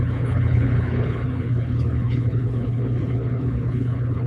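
Steady low hum with a faint even hiss, unchanging throughout: background room noise from an appliance or mains hum.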